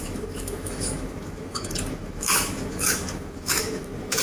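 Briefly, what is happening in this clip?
A person chewing spicy seafood salad, with wet mouth smacks.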